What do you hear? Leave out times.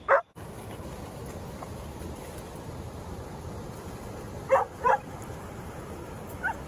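A dog barking in short pairs.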